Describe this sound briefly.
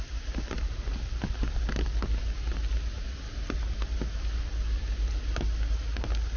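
Rain in a forest: scattered drops falling from the wet canopy and landing as irregular, separate sharp taps, over a steady low rumble.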